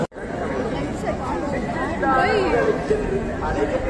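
Several people talking at once in the background, with no clear words. A higher voice stands out about halfway through. The sound cuts out completely for a moment just after the start, where two recordings are joined.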